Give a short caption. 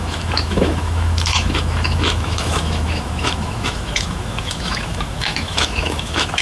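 A person chewing and biting food.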